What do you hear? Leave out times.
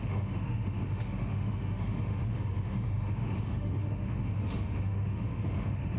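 Inside a moving Tejas Express passenger coach: a steady rumble of the train running on the track, with a strong low hum.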